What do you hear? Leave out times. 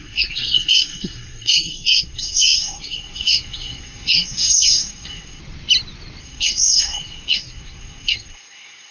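Lesser whistling ducks calling: a quick run of high, thin whistled notes.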